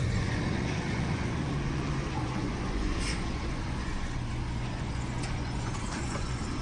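Truck engine running steadily at low speed, a low even rumble, heard from the cab; a single faint click about three seconds in.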